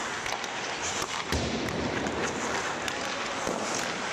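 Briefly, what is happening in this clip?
Ice hockey practice on a rink: a steady scraping of skates and goalie pads on the ice, with frequent sharp clacks of pucks and sticks.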